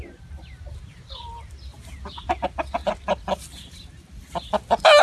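Chickens clucking: a few faint high chirps, then a rapid run of short clucks about one and a half to three seconds in, and a louder, longer call near the end.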